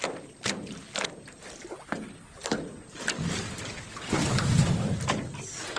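Aluminium canoe being paddled close by: a string of sharp knocks and splashes from the paddle strokes, with a louder stretch of rushing noise in the middle as the canoe comes in.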